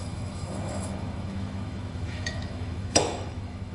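Metal parts and tools being handled at a steel workbench: a light tick, then about three seconds in a single sharp metallic clink with a brief ring.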